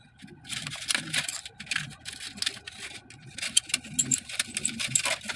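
Hand snips cutting through steel wire mesh: a quick, irregular run of sharp metallic snips and wire clicks, starting about half a second in.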